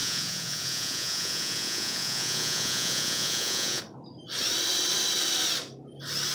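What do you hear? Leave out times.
Cordless drill running into a white laminated cabinet panel to fasten a joint.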